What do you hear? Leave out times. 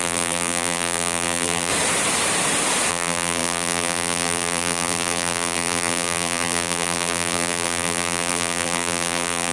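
Waterfall rushing over rocks: a steady roar of falling water.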